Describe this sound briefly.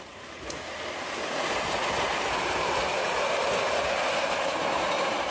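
A plastic crate loaded with glass beer bottles sliding down a steep concrete street with a man riding on it, making a steady rough grinding rattle.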